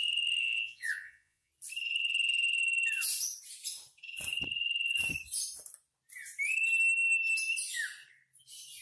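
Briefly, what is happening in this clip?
Male common ioras calling back and forth.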